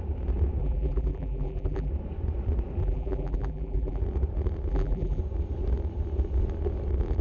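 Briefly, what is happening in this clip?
Steady wind rushing over the microphone of a camera on a road bike at racing speed, over a constant low rumble of tyres on pavement, with scattered faint ticks.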